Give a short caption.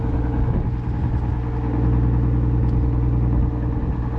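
A motorboat's engine running steadily at cruising speed, heard from aboard as a constant low hum.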